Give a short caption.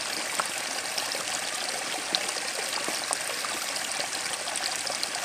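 Steady rushing water sound, like a running stream.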